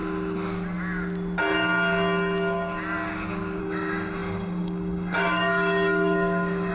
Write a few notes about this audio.
a walk: funeral bells of local church, holy spring and crows